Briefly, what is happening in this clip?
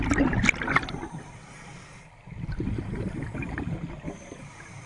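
Scuba regulator breathing recorded underwater.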